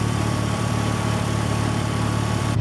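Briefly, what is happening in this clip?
Mazda RX-7 FD3S's twin-rotor rotary engine idling with a steady low hum. It is left running with the turbo timer switched off, the only way it would run properly.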